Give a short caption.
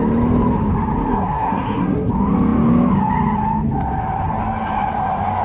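Pontiac Trans Am's LT1 5.7-litre V8, breathing through longtube headers, a catless Y-pipe and Hooker Aerochamber mufflers, revving up and down hard while the tyres squeal through drifts, heard from inside the cabin.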